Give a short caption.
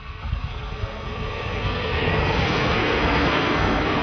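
JR KiHa 40-series diesel railcar train approaching and passing close by. Its sound grows louder with a few wheel clicks over rail joints.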